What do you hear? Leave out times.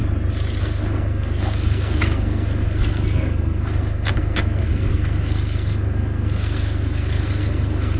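A vehicle's engine idling with a steady low hum, with a couple of faint clicks.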